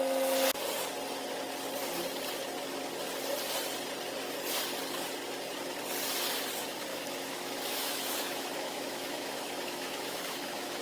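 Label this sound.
ship crane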